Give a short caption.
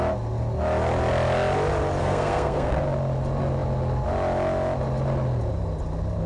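Audi V8 engine of an off-road race special, heard from inside the cabin, running hard under load. The revs climb and drop again and again.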